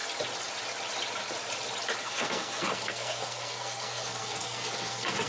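Water running and splashing steadily through a Dutch bucket hydroponic system as its submersible pump circulates it into the buckets and it drains back to the basin. A steady low hum runs underneath, and there are several short plastic knocks as a tote lid is handled.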